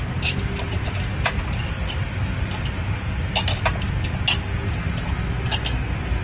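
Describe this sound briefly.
Light, irregular clicks and taps of a Mikuni carburetor and its intake manifold being handled and fitted onto the engine's mounting studs.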